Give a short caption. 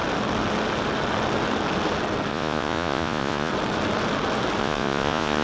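Electric motor and propeller of an Extra 260 radio-controlled model aeroplane droning, picked up by a small camera taped under the plane, with heavy wind rush over the microphone.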